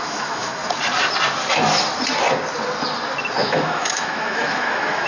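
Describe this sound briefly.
Scattered light knocks and clicks as a car radiator with plastic tanks is gripped and shifted in the engine bay.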